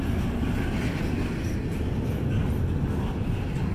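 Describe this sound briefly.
Double-stack container well cars of a long freight train rolling past: a steady rumble and clatter of steel wheels on the rails.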